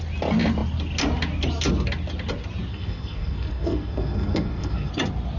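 A handful of sharp metallic clicks and clunks, spaced irregularly, from the hand control levers of a Swaraj 843 XM tractor being moved, with the engine not yet running.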